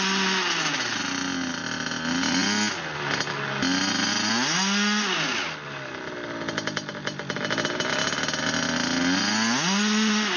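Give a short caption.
Small mini motocross bike engine revved hard over and over during a burnout, rear wheel spinning in loose dirt.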